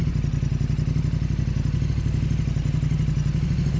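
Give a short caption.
An engine running steadily at low speed.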